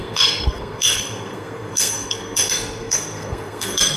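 A utensil knocking against a salad bowl: about eight sharp, irregular clinks, each ringing briefly.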